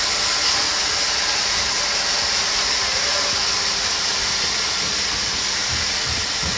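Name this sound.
robot vacuum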